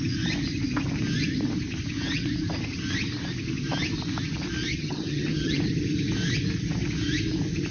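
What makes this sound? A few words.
footsteps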